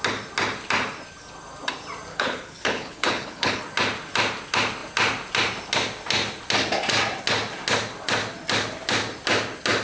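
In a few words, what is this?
hammer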